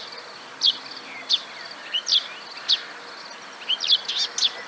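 Small songbird giving short, sharp, downward chirps about every two-thirds of a second, breaking into a quicker run of several chirps about four seconds in, over a faint steady high-pitched trill.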